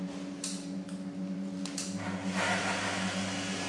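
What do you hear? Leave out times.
Food-processing machinery in a tofu plant running with a steady low hum.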